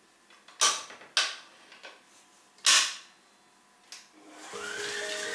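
Sharp metal clunks as a Kenwood stand mixer's beater and tilting head are set in place, four knocks with the third the loudest, then the mixer's motor starting about four and a half seconds in and running steadily with a whine that rises as the beater comes up to speed.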